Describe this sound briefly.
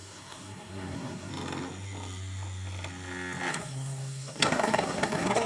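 Hexbug Nano v2's vibration motor buzzing as the little bug skitters and rattles along the plastic track.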